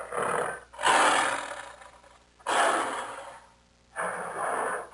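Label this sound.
flamingo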